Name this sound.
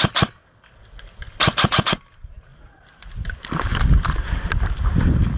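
airsoft rifle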